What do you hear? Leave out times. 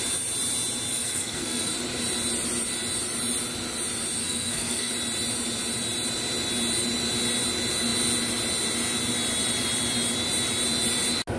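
Small hand grinder with an abrasive disc running steadily against the chamfered rim of a stainless steel nozzle, a high whine over hiss, surface finishing after machining.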